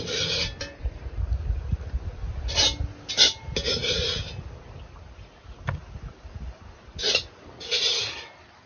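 Several short scraping, rubbing sounds and a couple of sharp clinks from kitchen utensils and dishes being handled.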